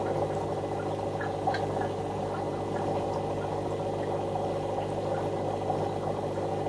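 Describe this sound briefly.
Aquarium aeration running: a steady electric hum with water bubbling and scattered small pops.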